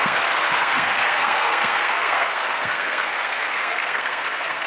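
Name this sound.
applause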